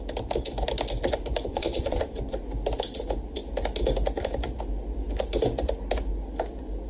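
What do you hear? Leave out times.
Typing on a Mofii Sweet wireless keyboard with round typewriter-style keycaps.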